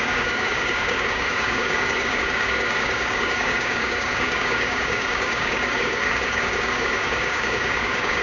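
Electric stand mixer running at raised speed, its wire whisk beating egg whites in a stainless steel bowl: a steady motor whir with a high whine. The whites are foaming up on their way to stiff meringue peaks.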